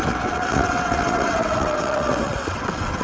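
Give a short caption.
Sur-Ron electric dirt bike's motor whining as it rides, the whine falling and rising in pitch with speed, over wind buffeting the microphone.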